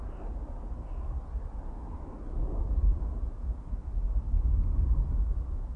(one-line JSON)
{"title": "Old Sarum, Salisbury, UK - 037 Old Sarum ambience", "date": "2017-02-06 13:15:00", "latitude": "51.09", "longitude": "-1.81", "altitude": "92", "timezone": "GMT+1"}